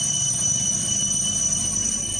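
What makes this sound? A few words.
insects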